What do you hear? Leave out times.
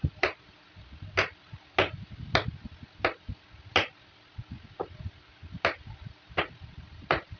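Kitchen knife chopping peeled bottle gourd on a wooden cutting board.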